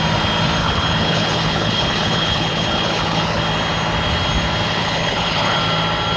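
John Deere 8R tractor's 9-litre diesel working under steady load, pulling a Väderstad disc cultivator through dry soil. It makes a constant engine drone with a steady high whine over the rush of the implement, with no change in pitch.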